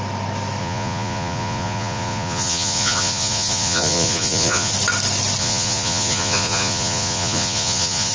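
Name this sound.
frying onions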